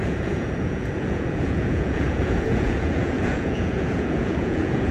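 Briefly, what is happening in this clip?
Ride noise inside an R46 New York City subway car as it runs along the track.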